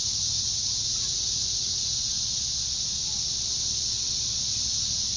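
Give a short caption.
Steady chorus of insects, a constant high buzz that does not change, with a low steady rumble underneath.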